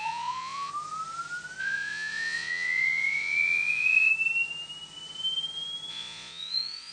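Swept sine test tone of an audio frequency-response sweep, one pure tone gliding steadily upward in pitch from mid to high. The climb speeds up shortly before the end.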